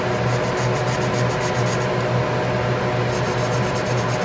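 Ohuhu alcohol marker tip stroked quickly back and forth across paper while coloring: two runs of fast scratchy strokes, about eight to ten a second, with a short pause between them. A steady low electrical hum runs underneath.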